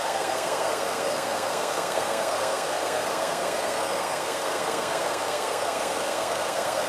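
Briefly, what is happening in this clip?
Miele C3 canister vacuum cleaner switched on with a click.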